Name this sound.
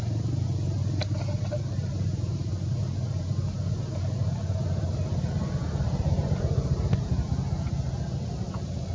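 motor vehicle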